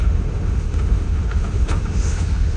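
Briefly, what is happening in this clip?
Car running slowly on the road, heard from inside the cabin as a steady low rumble of engine and tyres, with a few faint ticks.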